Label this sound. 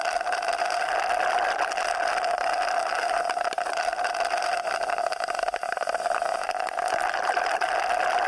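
slurping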